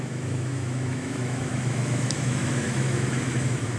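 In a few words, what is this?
motor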